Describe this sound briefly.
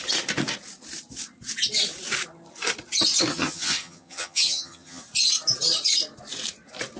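Folded paper raffle slips rustled and crumpled by hand and dropped into a clear plastic jar.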